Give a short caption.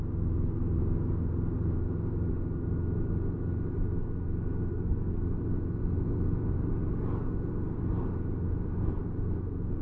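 Touring motorcycle cruising at a steady speed on an open highway: a steady engine drone with wind and road rush on the bike-mounted microphone.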